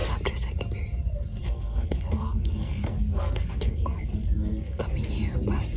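A young woman whispering, over a steady low background noise.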